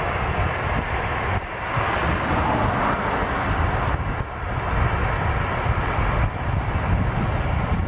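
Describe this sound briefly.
Airbus A330-200's twin jet engines at takeoff thrust: a loud, steady roar during the takeoff roll.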